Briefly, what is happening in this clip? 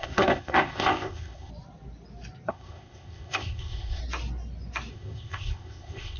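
Kitchen knife slicing on a wooden cutting board.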